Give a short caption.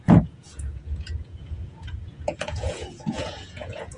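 Guitar effects pedals and their cardboard boxes being handled.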